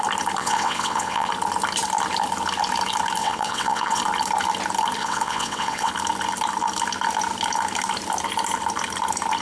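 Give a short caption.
Keurig K-Slim single-serve brewer dispensing coffee in a thin stream into a ceramic mug: a steady trickling splash over a low hum.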